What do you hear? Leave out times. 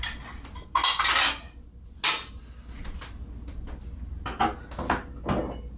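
Dishes and glassware being handled on a kitchen counter.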